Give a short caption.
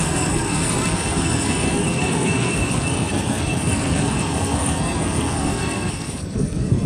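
Floodwater cascading down station stairs and an escalator, a loud steady rushing of water.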